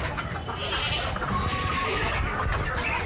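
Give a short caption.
A flock of fancy chickens clucking and calling in short bursts, with roosters crowing now and then.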